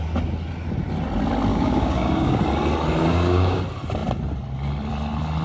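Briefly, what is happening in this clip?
Bobtail semi tractor's big diesel engine pulling away hard. Its pitch climbs.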